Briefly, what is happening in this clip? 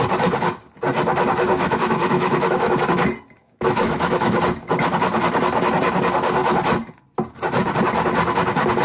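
Onion being grated on a stainless steel box grater.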